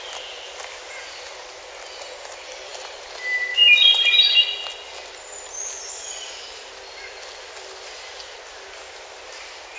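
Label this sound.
hermit thrush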